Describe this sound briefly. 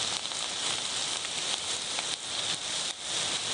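Pork belly sizzling on a grill pan: a steady hiss of frying fat with frequent sharp crackles and spatters.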